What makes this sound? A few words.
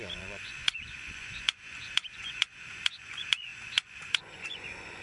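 gas stove igniter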